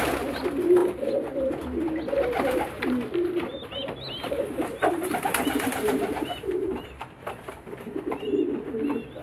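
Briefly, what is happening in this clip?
Domestic pigeons cooing over and over.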